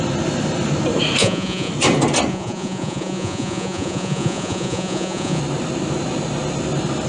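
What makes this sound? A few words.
air conditioner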